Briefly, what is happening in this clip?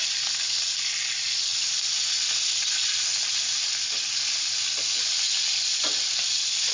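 Tuna pieces frying in hot oil in a metal pan: a steady sizzle, with a few light clicks of a metal spatula against the pan as the fish is turned.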